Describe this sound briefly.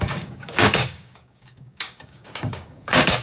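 Pneumatic nail gun firing into plywood.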